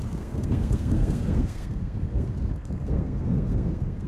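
Wind buffeting the microphone outdoors: an uneven low rumble that rises and falls.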